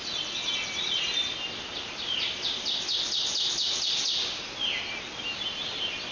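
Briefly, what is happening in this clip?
Songbirds singing in a morning chorus over a steady outdoor hiss.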